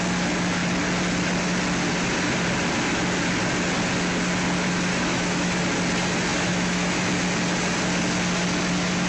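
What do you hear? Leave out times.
Plastic film washing and recycling line running: electric-motor-driven conveyors, washers and crusher making a steady, loud machine noise with a constant hum.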